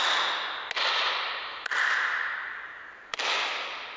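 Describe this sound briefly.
Slow hand claps, about nine sharp claps spaced unevenly and growing sparser. Each one rings out in the long echo of a large, empty sports hall.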